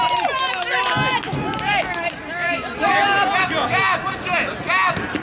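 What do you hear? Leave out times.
Players and spectators shouting and calling out across the field.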